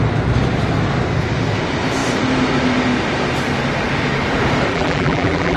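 Freight train rolling past close by, a loud, steady noise of steel wheels running on the rails.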